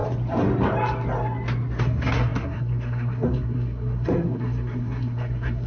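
A dog panting and whining with excitement as it jumps for a toy ball, with a few sharp knocks in between.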